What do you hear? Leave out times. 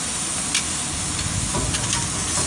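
Chicken pieces sizzling on a hot gas grill, a steady hiss, with scattered sharp clicks of metal tongs against the grill grates as the pieces are turned.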